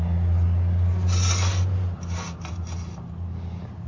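Square steel sprayer-boom extension tube being slid out of the boom by hand, metal scraping on metal, loudest about one and a half seconds in. A small engine hums steadily underneath.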